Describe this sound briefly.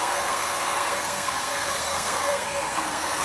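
Electric chainsaw with an 18-inch bar, mounted in an Alaskan chainsaw mill, ripping lengthwise through a log: a steady high motor whine with chain-cutting noise, its pitch dipping and recovering several times as the load on the motor changes.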